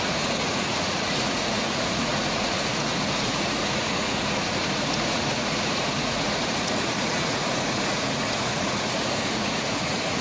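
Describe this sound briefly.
River whitewater rushing steadily over the rapids and wave features of a whitewater park, a continuous even noise.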